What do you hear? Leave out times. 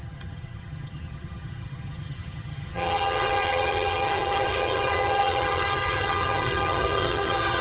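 Norfolk Southern diesel freight locomotive sounding its air horn for a grade crossing: a blast ends just as it begins.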